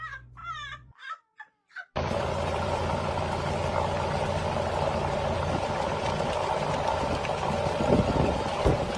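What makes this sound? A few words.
car engine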